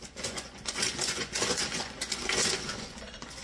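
Frozen blackberries poured from a bag into a slow cooker pot, making an irregular clatter of many small clicks and taps as the hard frozen berries drop in.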